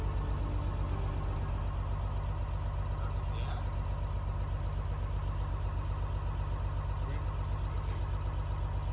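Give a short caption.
Diesel engine of a large 4x4 expedition truck heard from inside the cab, running steadily.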